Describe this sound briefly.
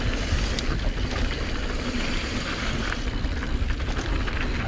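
Mountain bike descending a dirt bike-park flow trail, heard through a rider-mounted action camera: steady wind rumble on the microphone with tyre and bike rattle.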